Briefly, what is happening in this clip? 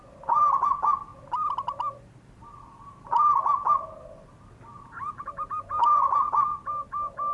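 Zebra dove singing: phrases of rapid, trilled cooing notes.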